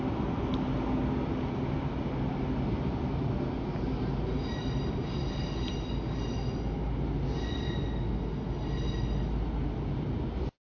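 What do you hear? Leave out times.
Electric train at a station.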